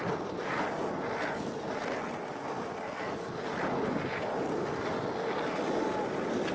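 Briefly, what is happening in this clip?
Skateboard wheels rolling over rough asphalt: a steady, even rolling noise.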